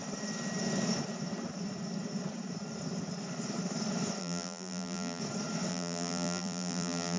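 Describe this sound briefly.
Erickson S-64 Aircrane heavy-lift helicopter running, its rotor and twin turbine engines making a steady, pitched drone.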